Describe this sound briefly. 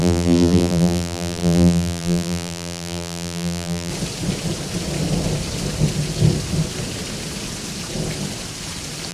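Thunderstorm: steady rain falling throughout.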